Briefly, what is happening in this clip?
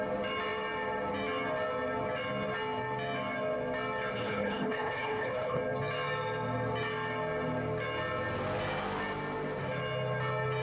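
Several large church bells swinging in the tower and ringing together in a continuous peal, their strokes overlapping into a dense, steady clangour.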